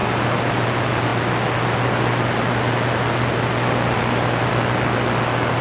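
CB radio receiver on channel 28 putting out steady static hiss with a low hum underneath, with no voice on the channel.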